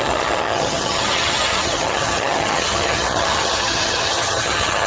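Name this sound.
spray paint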